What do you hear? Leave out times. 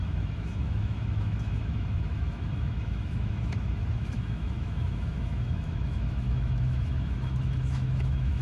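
Steady low drone inside an Airbus A350-900 cabin while the aircraft stands still: the air-conditioning and ventilation hum, with a few low steady tones and a few faint clicks.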